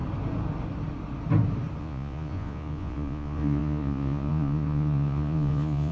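Engines of road-repair machinery running steadily, with a single knock about one and a half seconds in; a steadier, stronger engine note sets in a little past halfway.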